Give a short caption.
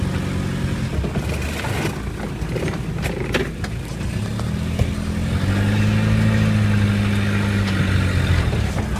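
Suzuki off-road 4x4's diesel engine revving up and down as it is driven over a rough dirt and gravel track.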